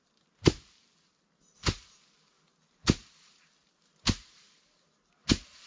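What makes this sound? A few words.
knock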